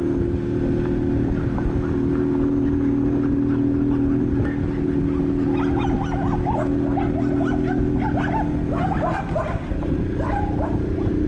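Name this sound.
moped engine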